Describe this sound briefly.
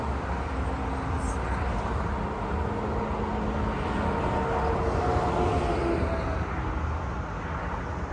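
Highway traffic passing close by: cars and trucks go past one after another, the road noise swelling and fading with each, and their engine tones drop in pitch as they go by.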